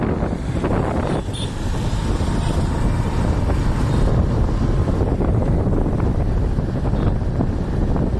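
Wind buffeting the microphone of a moving open vehicle, over a steady rumble of engine and road noise from the surrounding motorbike traffic.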